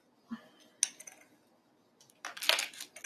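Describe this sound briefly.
Scattered light clicks, taps and rustles of small craft supplies being handled on a desk.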